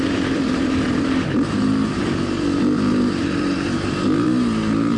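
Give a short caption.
Off-road motorcycle engine running hard, its revs climbing and falling again and again as the rider works the throttle and shifts gears across sand and stones.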